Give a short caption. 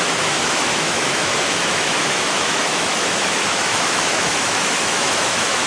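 Steady rushing of river water flowing over rocks, an even hiss that does not change.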